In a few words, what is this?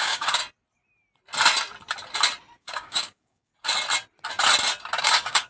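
toy tractor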